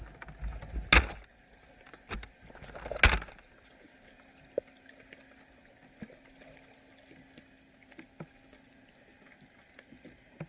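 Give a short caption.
Underwater noise from a GoPro on a chum pot being lowered through the water.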